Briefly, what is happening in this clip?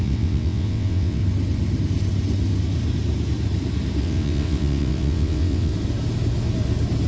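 Norfolk Southern diesel-electric freight locomotives drawing near with a steady low engine drone that grows louder.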